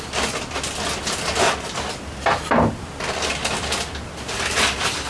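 Clear plastic bag crinkling and rustling as foam tail pieces are pulled out of it and handled, with two sharper crackles close together about two and a half seconds in.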